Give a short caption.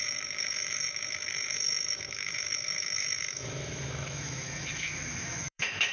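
Bench grinder's wheel spinning with a metal ring held against it, giving a steady high-pitched whine.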